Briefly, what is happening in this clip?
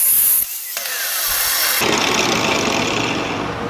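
Angle grinder with a thin cut-off disc cutting through the bronze sprues of a lost-wax casting, a steady high-pitched cutting noise.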